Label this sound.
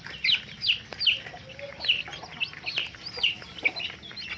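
chicken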